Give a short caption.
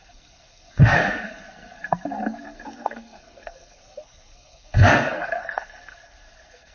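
Short, sharp bursts of bubbling as air is pushed out underwater to blow bubble rings, heard through an underwater camera.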